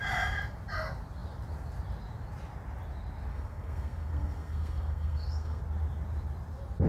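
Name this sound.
rooster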